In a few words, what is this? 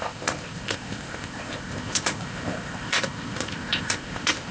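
kitchen work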